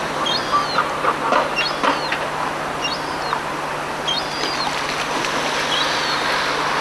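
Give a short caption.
Outdoor harbour ambience.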